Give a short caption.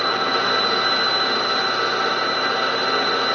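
Small bench metal lathe running at steady speed while a boring bar cuts the bearing pocket bore in the spinning part: a continuous mechanical whir.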